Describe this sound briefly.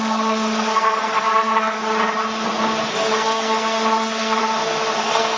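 Electric random orbital sander running continuously as it sands a pine board, a steady motor whine over a hiss of sanding.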